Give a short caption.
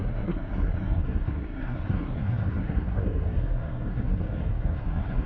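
Steady wind buffeting the microphone over a low rumble, with a few faint clicks.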